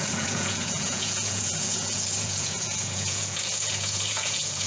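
Just-boiled water poured from a kettle in a steady, faint stream into a saucepan.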